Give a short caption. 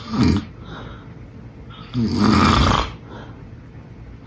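A man snoring in his sleep.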